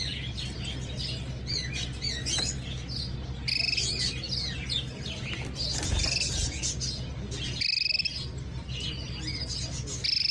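Caged canary chirping and twittering continuously, broken by three loud, short harsh calls about three, seven and ten seconds in.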